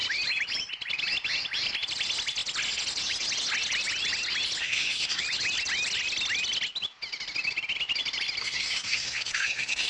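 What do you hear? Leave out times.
Bird-luring recording (pikat MP3) of many small birds chattering and calling at once, a dense, noisy din of quick high-pitched chirps and whistles.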